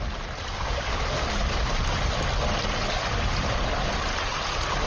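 Steady rush of water pouring from a pump discharge hose into the canal while a cofferdam is kept pumped dry, with a low, unsteady rumble underneath.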